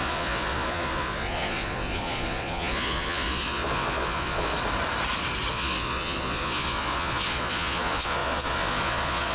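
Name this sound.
gas torch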